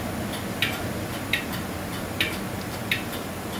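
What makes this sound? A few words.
ticking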